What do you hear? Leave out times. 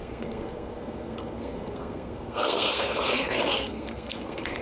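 Close-miked eating sounds of a person chewing and biting through a meal of pork-bone soup and radish kimchi: many small wet clicks.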